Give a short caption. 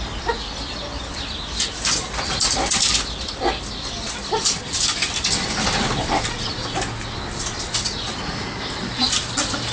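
Red-crested turacos stirring in an aviary against near silence.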